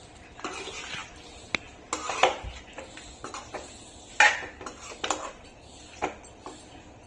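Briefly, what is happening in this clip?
A spoon knocking and scraping against a cooking pan in irregular strokes as pieces of mutton liver are stirred together with the added spice powders.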